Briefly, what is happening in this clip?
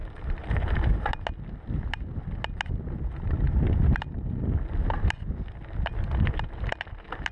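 Mountain bike riding over a dirt trail.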